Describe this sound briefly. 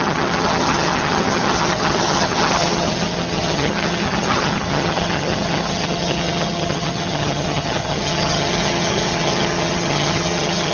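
Motor and propeller of a radio-controlled model aircraft running steadily in flight, heard from on board with wind rushing over the microphone.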